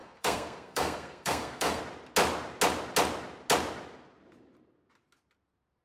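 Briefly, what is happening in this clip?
Unsuppressed .300 AAC Blackout AR-style rifle fired in quick semi-automatic succession.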